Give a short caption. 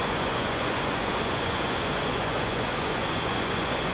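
Night insects, crickets by the sound of it, chirping in short trains of high pulses over a steady faint hiss.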